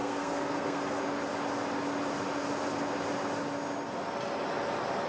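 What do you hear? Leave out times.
Pama large boring and milling machine running, its cutter turning inside the bore of a big valve body: a steady mechanical whir and hiss.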